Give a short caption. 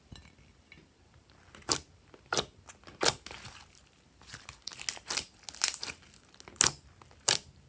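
Glossy slime being kneaded, pressed and stretched by hand, giving irregular sharp pops and clicks with short quieter pauses.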